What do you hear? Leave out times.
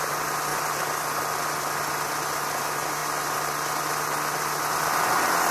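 Challenger II ultralight aircraft's engine and propeller idling steadily.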